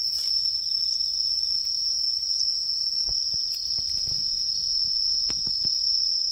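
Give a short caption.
Night-singing crickets: a continuous high-pitched trill that holds steady throughout. Occasional soft clicks and rustles come through over it.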